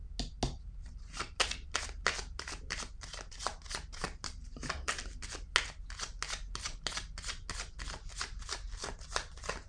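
A deck of oracle cards shuffled by hand: a quick, steady run of card slaps, about three or four a second, starting about half a second in.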